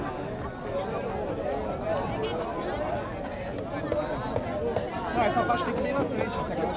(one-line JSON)
{"title": "Salvador, Bahia, Brazil - Marijuana March", "date": "2014-06-16 20:12:00", "description": "In the middle of an extremely peaceful legalise marijuana march in Salvador, Brazil.", "latitude": "-13.01", "longitude": "-38.52", "altitude": "21", "timezone": "America/Bahia"}